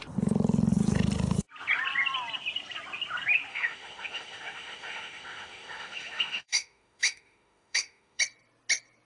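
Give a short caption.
A string of different animal sounds, each cut off abruptly for the next.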